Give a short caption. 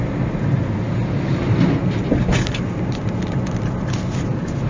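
Cabin noise of a Kia Sonet automatic driving at about 50 km/h: a steady low rumble of road and engine noise.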